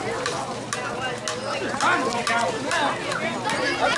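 A run of sharp clicks, about two a second at first and then quicker and uneven, over faint background chatter.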